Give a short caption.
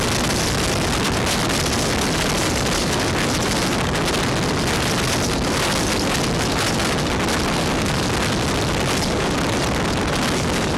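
Loud, steady rush of wind buffeting a microphone held out of a speeding express passenger train coach, over the rumble of the coach's wheels on the rails.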